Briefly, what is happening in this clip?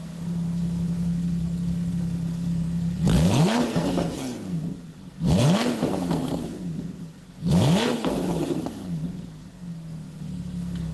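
Porsche 991 Carrera S flat-six through an ARMYTRIX valve-controlled aftermarket exhaust.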